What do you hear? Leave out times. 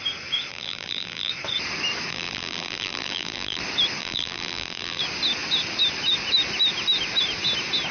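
Ducklings peeping.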